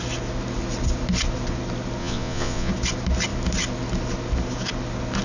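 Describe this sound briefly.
Scattered small clicks and rubs of hands and a sculpting tool working a piece of epoxy putty on a cutting mat.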